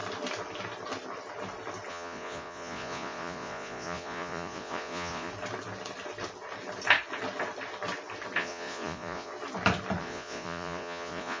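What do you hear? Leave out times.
Pot of meat, chicken and fish boiling steadily on a stovetop.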